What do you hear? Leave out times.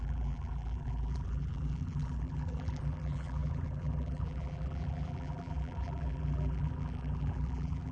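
Nissan Safari 4WD's engine running steadily at low revs, its pitch shifting slightly a couple of times.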